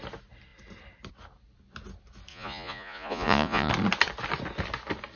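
Soft paper rustling and crinkling, with small clicks, as a sheet of die-cut cardstock pieces is handled and pieces are pulled off it; busiest about halfway through.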